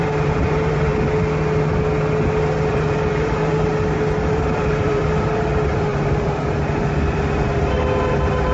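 Vehicle engine running steadily with road rumble, heard from on board while driving, a constant hum of unchanging pitch.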